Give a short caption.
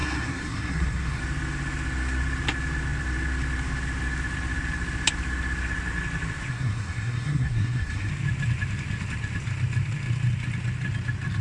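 Small boat's outboard motor running under way.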